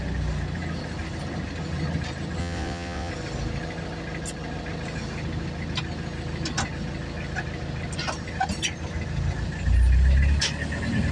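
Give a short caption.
Car engine and tyre rumble heard from inside the cabin as the car rolls slowly, low and steady.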